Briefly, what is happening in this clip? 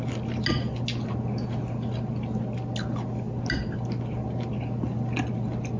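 A person chewing a mouthful of stir-fried beef and broccoli.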